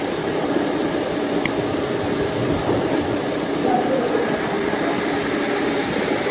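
Steady, even fan hiss from the laser marking setup, with no distinct marking or motor sound standing out.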